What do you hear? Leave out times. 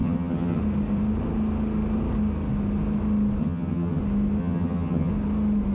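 Twin Mercury Racing 1550 twin-turbocharged V8s with M8 sterndrives, heard from inside the boat's cabin, pulling hard.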